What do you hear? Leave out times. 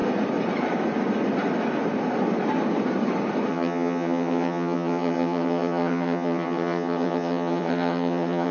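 Steady loud noise of heavy industrial machinery: a large rail-mounted steel machine on flanged wheels, running without pause or change.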